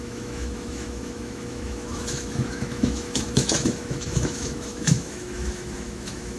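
A cat chasing a small plastic ring toy across a hardwood floor: a run of light clicks and taps for a few seconds, starting about two and a half seconds in, with one louder tap near the end.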